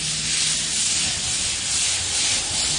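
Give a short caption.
Airbrush hissing as it sprays paint in a continuous lettering stroke.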